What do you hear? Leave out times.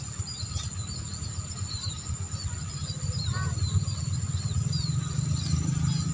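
A flock of munias twittering, with many short high chirps overlapping throughout, over a steady high insect-like whine and a low rumble.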